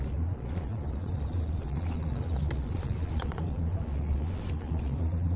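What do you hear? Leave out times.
Insects trilling steadily in a high, even whine over a low outdoor rumble.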